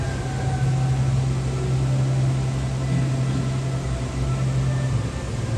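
A loud, low, steady hum at one pitch, dropping out briefly about five seconds in and then resuming.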